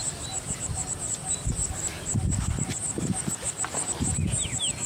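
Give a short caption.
Crickets chirping in a high, rapid, even pulse, with a few short falling bird chirps now and then. Low, irregular thuds and rustling sound beneath them.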